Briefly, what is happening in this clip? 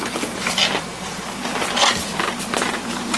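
Kittens' paws and claws clicking and scuffling on bare wooden floorboards.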